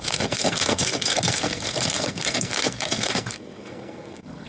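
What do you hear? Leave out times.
Slime squished, pressed and pulled by hand, making dense crackling, popping clicks.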